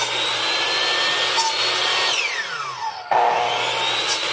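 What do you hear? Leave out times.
Electric 10-inch chop saw running with a high motor whine as its blade cuts through wood, with a knock at each cut.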